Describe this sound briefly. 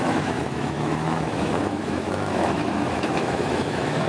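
Several classic touring-car engines, from Minis, Mustangs and Lotus Cortinas, running together and rising and falling in pitch as the cars roll off the warm-up grid.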